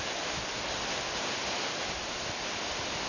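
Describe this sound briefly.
Waterfall cascading down a rock face into its plunge pool: a loud, steady rush of falling water.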